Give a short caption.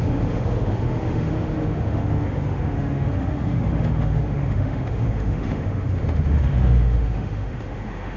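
A 1998 Hummer H1's 6.5-litre turbodiesel V8 heard from inside the cab.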